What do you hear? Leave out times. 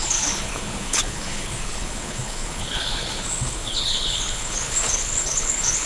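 Small woodland songbirds singing high, thin, quickly repeated phrases, with shorter chirps in between.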